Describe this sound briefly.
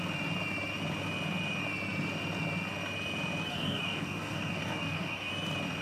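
A 450 W Siemens food processor running continuously, its blade grinding raw pork into a smooth paste.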